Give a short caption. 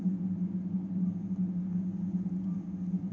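A steady low background hum.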